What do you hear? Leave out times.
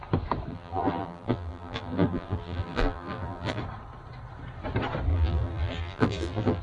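Irregular clicks, knocks and clunks with some rustling: hands at work routing amplifier and subwoofer wiring.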